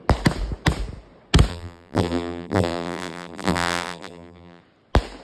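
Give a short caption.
World Class Fireworks "Honey Badger Don't Care" multi-shot firework going off.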